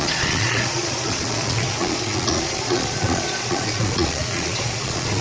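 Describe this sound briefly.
Balushahi dough rounds deep-frying slowly in ghee over a very low flame: a steady, quiet sizzle of fine bubbles, with a few light ticks scattered through.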